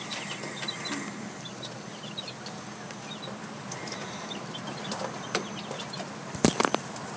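Quail giving faint, scattered high chirps, with a few sharp knocks about six and a half seconds in.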